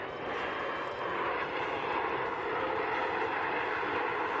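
Four U.S. Navy Blue Angels F/A-18 Hornet jets passing overhead in diamond formation. A loud, steady jet-engine roar swells slightly about one and a half seconds in.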